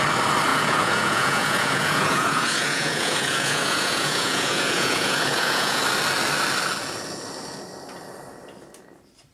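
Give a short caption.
Bernzomatic JTH7 MAPP gas hand torch burning with a steady hiss as it heats a joint for silver soldering.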